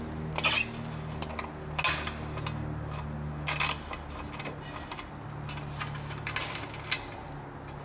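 Scattered light metal clicks and taps of hand tools working the outer bolt of a motorcycle's exhaust heat shield, one sharper tap about two seconds in, over a steady low hum.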